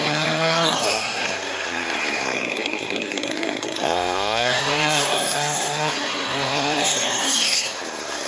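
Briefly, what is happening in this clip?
Gas trimmer with a geared saw-blade attachment, its engine revving up and down over and over as the blade cuts into privet and wisteria brush.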